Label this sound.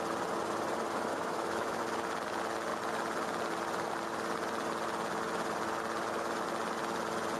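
engine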